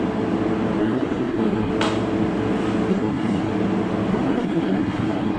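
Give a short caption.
Steady mechanical hum of a kitchen's ventilation.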